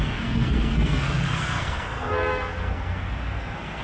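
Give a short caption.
Street traffic on a busy city avenue: vehicle engines running and tyres on the road.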